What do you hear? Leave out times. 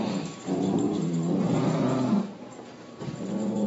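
Puppies growling playfully in several rough bouts while tugging on a toy, with a few sharp clicks between.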